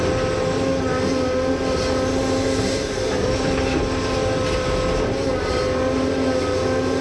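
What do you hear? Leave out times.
Cat 390F excavator's diesel engine running steadily under load, with the steady whine of its hydraulic pumps on top.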